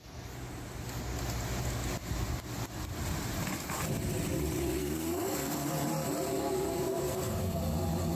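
Yamaha XJ550's inline-four engine running as the motorcycle is ridden. From about halfway it is revved up and down again and again, its pitch rising and falling.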